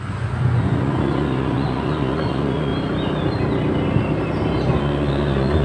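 Motorcycle engine running steadily while the bike rides along a road, fading up over the first second.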